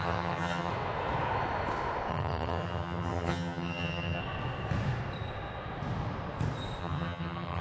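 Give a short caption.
Volleyballs being hit and bouncing on a gym floor, heard as scattered sharp smacks, mixed with short high squeaks of shoes on the court.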